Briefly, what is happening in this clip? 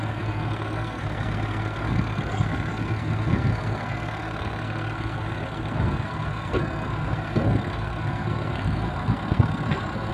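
Mahindra Arjun tractor's diesel engine running steadily while its hydraulics tip up a loaded trolley.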